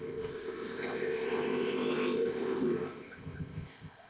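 A motor vehicle engine passing by: a steady hum that swells to its loudest a little past the middle, then fades away near the end.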